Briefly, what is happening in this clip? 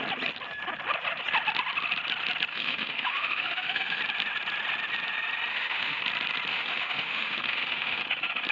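Radio-controlled car's electric motor whining, its pitch rising and falling with speed, over the tyres crunching on gravel.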